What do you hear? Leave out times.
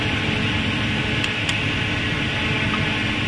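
Steady mechanical hum with an even hiss.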